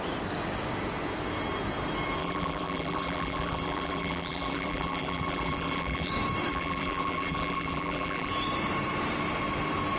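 Adelaide Metro 4000 series electric train pulling away from the platform. A steady electric whine from its traction equipment comes in about one and a half seconds in and holds over a rumble of wheels on rail. Short high rising chirps repeat about every two seconds.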